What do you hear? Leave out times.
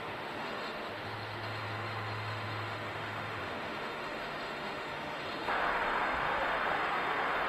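Insects trilling steadily at a high pitch.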